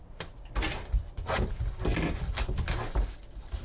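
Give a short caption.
Cardboard trading-card box and packs being handled on a tabletop: a string of knocks, taps and rustles.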